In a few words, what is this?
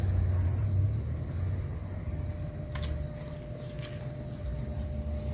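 pouring water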